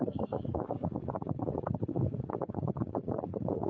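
Loud, rough rumbling noise on a phone's microphone, with dense flickering crackle and no clear words.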